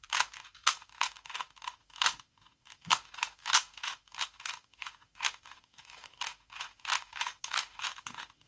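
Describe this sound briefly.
Rapid plastic clicking and clacking of a 3x3 Rubik's cube as its layers are turned by hand in quick runs of moves.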